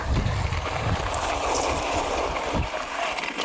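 Yeti SB6 mountain bike riding over rough granite rock: tyres rolling on rock and the bike rattling, with wind buffeting the microphone. The low rumble drops off about two and a half seconds in.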